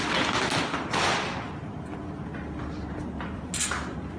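Handling noises from a large laminated plastic dog food bag: quick crackles and clicks, a louder crackling thump about a second in and another sharp crackle near the end.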